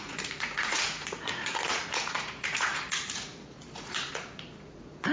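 Hands tearing open a small blind-box pin package: dense crinkling and crackling of the packaging that dies down after about three and a half seconds. A brief burst of voice comes just before the end.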